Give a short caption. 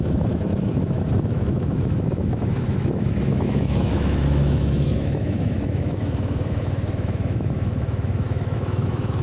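Steady wind noise buffeting the microphone over the rumble of a moving vehicle, with a thin high steady whine above it.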